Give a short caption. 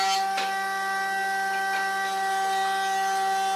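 A steady high-pitched hum made of several held tones.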